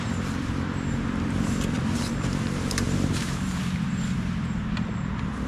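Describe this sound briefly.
A motor engine running steadily.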